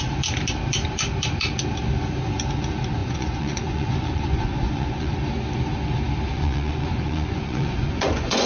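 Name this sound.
kitchen utensils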